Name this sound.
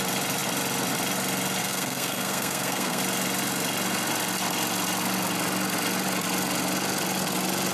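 lawn mower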